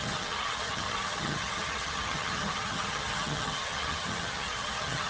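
Steady whirring hiss of a small fan running, with a faint low hum and a few light handling bumps.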